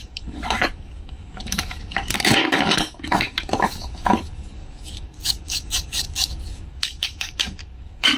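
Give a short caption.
Toy vegetables and a wooden toy knife handled on a wooden cutting board: scattered clicks and taps.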